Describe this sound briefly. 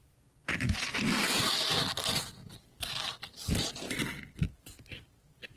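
Hands working on a plastic miniature kit.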